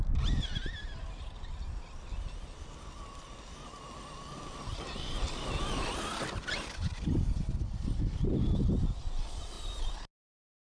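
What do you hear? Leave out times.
High whine of brushless electric motors, wavering up and down in pitch, over low wind rumble on the microphone.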